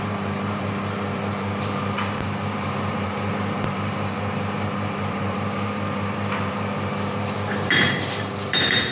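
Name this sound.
hammer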